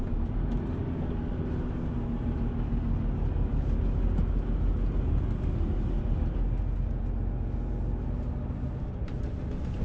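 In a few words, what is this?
truck engine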